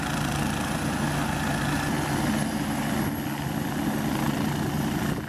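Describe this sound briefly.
Bo-105 helicopter's twin turboshaft engines and main rotor running loud and steady on the ground, with a faint high turbine whine over the rotor sound.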